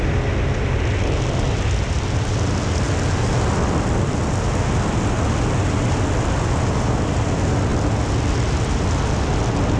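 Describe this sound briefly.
Wind rushing over the onboard camera of a Carbon-Z Cessna 150 RC floatplane in flight, with the model's electric motor and propeller humming steadily underneath.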